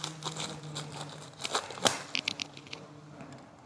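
Crinkling and clicking as a plastic charger adapter and its packaging are handled, with a cluster of sharper clicks around the middle and one louder click about two seconds in.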